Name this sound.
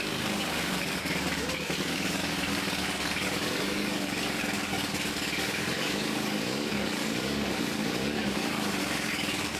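car engine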